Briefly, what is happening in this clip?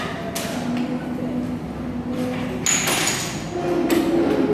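Small knocks and clicks of nail art tools being handled on a desk.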